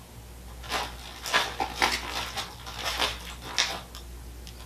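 Clear plastic packaging crinkling and rustling in a run of crackly bursts from about a second in until about four seconds in, as items are pulled out of the bag.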